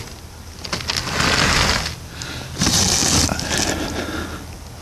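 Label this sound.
snow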